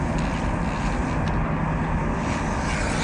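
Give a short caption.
Steady low drone of a distant motor over open-air background noise, with a few faint splashes of small bass jumping at the surface.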